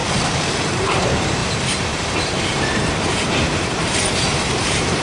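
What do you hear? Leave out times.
Freight cars rolling past.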